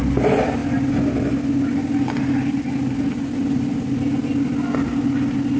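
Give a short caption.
A steady low machine hum.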